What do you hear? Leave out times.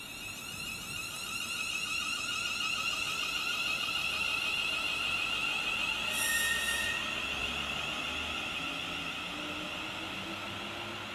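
Class 350 Desiro electric multiple unit pulling away, its traction equipment giving a steady high-pitched electric whine while a lower motor note rises slowly as it gathers speed.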